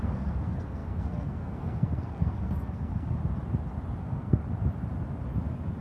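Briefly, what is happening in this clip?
Outdoor roadside ambience: a steady low rumble of wind on the microphone and passing street traffic.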